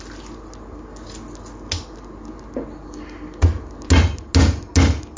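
Meat mallet pounding raw chicken breast on a wooden cutting board to flatten and tenderise it. The heavy, regular thumps begin a little past halfway, about five strikes at a little over two a second.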